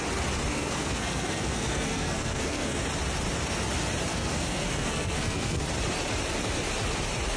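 Steady rushing of muddy floodwater pouring down a rock face in many cascades, cutting off abruptly near the end.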